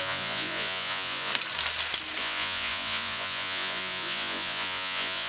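Steady sizzling and crackling from the hot clay pot as the marinated fish pieces are laid in; it cuts off suddenly near the end.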